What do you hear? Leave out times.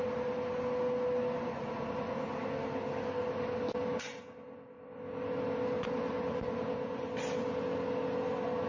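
Gear-cutting machine running steadily while cutting teeth into aluminium gear blanks: a constant whine over an even mechanical hiss and hum.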